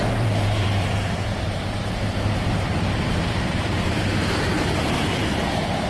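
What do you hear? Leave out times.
Traffic passing on a rain-soaked road: tyres hissing through standing water in slow swells as each vehicle goes by, with the low hum of truck and car engines under a steady wash of noise.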